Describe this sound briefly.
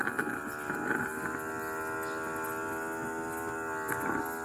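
A steady hum made of several held tones.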